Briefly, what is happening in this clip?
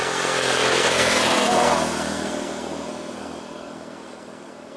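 A motor vehicle passing close by.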